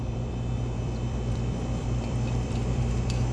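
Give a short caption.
Steady low machine hum with a few clinks of a spatula against a steel bowl.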